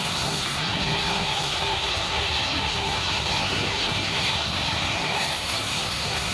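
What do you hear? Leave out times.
Assembled band sawmill running steadily, its band blade ripping lengthwise through a log of Javanese salam wood, over a constant low machine hum.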